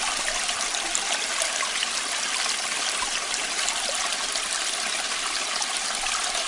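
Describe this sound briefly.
Water running steadily, like a stream or small waterfall: an even, unbroken rushing hiss with little deep rumble.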